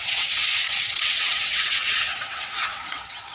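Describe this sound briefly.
Dry, harvested soybean plants and stubble rustling and crackling, with scattered sharp clicks.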